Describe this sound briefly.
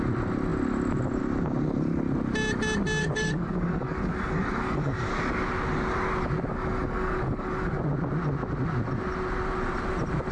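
Wind and road rush from a Honda U-Be electric scooter riding along a city road, with a faint steady hum underneath.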